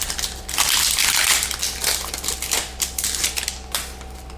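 Foil wrapper of a trading-card pack crinkling and rustling in the hands. The crackling is busiest in the first two seconds and thins out near the end.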